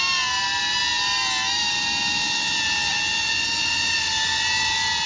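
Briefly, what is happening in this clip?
DJI Avata cinewhoop drone's ducted propellers whining in flight, the pitch wavering up and down as the motors change speed.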